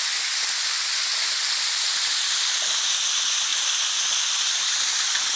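Waterfall spilling down a stepped rock face: a steady, unbroken hiss of falling and splashing water.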